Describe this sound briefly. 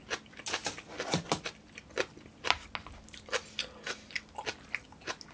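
Close-miked chewing and biting: many short, wet mouth clicks as a person eats a Korean meal of yukgaejang beef soup and side dishes.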